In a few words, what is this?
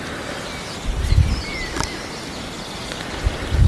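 ambience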